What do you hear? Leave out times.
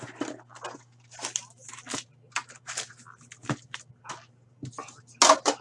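Hockey card packs being torn open and their wrappers crinkled in repeated crackly bursts, with cards handled and shuffled. A steady low hum runs underneath.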